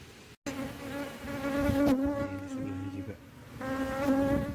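Asian honeybees (Apis cerana) buzzing loudly right at the microphone: one long buzz starting just under a second in, then a second, shorter one about four seconds in.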